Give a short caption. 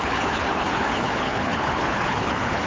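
Steady hum of distant road traffic.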